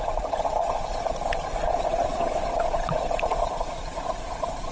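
Water heard from underwater: a steady, muffled crackling hiss, with a few faint clicks, the sharpest about three seconds in.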